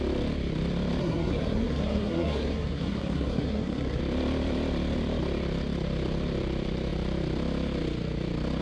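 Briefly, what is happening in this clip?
Dirt bike engine running hard on a rough trail, its revs rising and falling constantly with the throttle, loud and close from a helmet-mounted camera.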